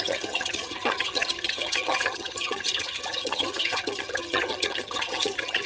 Soundscapes > Nature
Water, drips, rain, drumming, garage buckets 03/29/2023
sound of drips
collecting-watter, drops, rain, raining, water, water-drum